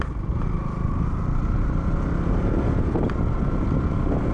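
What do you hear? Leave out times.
Motorcycle under way on a highway: steady engine and road noise, with wind rumbling on the microphone.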